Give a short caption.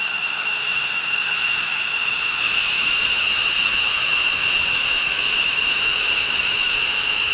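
F-15 fighter jet engines running at ground idle: a steady high-pitched whine of several tones over a rushing hiss.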